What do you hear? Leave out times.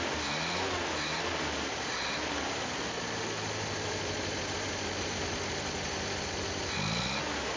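1964 Land Rover's rebuilt four-cylinder petrol engine, bored out to 2.5 litres, starting for the first time since its rebuild. A short burst dies back.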